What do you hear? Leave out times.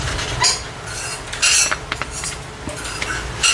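Paper pages of a guidebook being turned and handled: a string of short, irregular rustles and flicks.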